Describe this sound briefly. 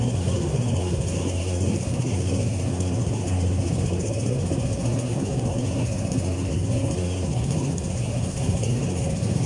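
Boat engine running steadily, a constant low hum with no change in speed.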